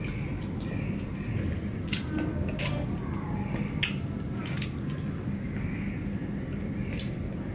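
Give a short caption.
Eating by hand from a stainless steel plate: fingers scraping the last food together on the plate.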